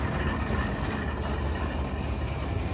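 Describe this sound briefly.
Railroad turntable bridge rotating with a load of riders aboard, a steady low rumble of the turning bridge and its drive.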